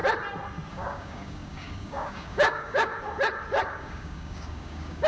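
A dog in protection training barking in bursts: a few barks at the start, a quick run of four loud barks about halfway through, and two more near the end.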